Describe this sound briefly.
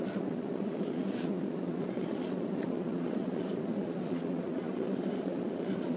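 Wooden graphite pencil scratching on paper in many short sketching strokes, over a steady background hiss.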